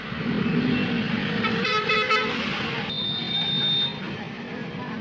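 A vehicle horn honks briefly about two seconds in, over steady background noise. About a second later a thin high steady tone sounds for about a second.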